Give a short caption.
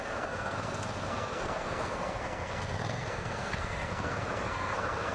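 Honda Africa Twin CRF1000's parallel-twin engine running under way on a dirt track, its pitch rising and falling several times as the throttle opens and closes, over a steady rushing noise.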